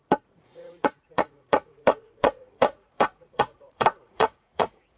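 A hammer striking in a steady rhythm, about fourteen sharp blows at nearly three a second after a brief pause following the first two, with a faint ring between blows. The blows are work on the wooden H-brace of a fence corner.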